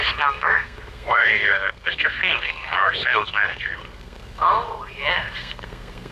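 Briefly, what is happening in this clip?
A conversation heard over a tapped telephone line: thin, telephone-quality voices in turns, with a steady low hum beneath them.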